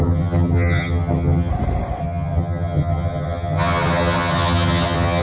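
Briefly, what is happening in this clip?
Fire trucks' engines running as the apparatus moves past, a steady rumble with a few short sharp sounds.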